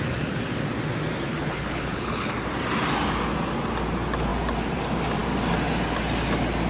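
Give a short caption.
Road traffic going past close by: cars, trucks and motorcycles.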